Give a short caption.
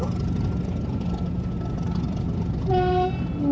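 A train passing with a steady low rumble and a thin steady whistle over it, led by a Class 37 diesel locomotive.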